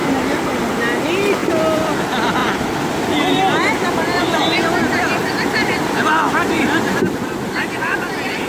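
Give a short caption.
Shallow river water rushing over rocks in a steady wash.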